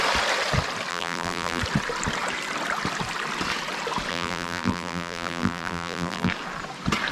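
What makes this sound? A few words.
stream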